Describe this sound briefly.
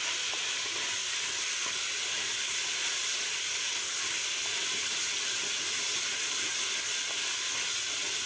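Minced chicken sizzling as it fries in hot oil in a metal pot, stirred with a wooden spatula. The sizzle is a steady hiss.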